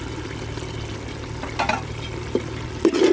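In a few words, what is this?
stirring pot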